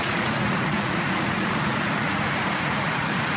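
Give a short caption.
Ibizan hound digging in wet soil with its front paws, scraping at the mud.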